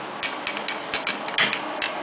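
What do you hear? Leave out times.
Hard plastic parts of an early-1960s Remco sawing-a-lady magic toy clicking, tapping and rattling as they are handled, with short scraping rubs of pieces sliding against each other.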